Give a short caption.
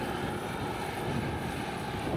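Turbine-powered large-scale model Eurocopter EC-145 helicopter (Jakadowski Pro X turbine) flying overhead: a steady turbine whine with rotor noise, its pitch bending as it passes.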